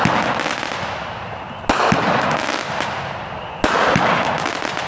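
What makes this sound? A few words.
firework cake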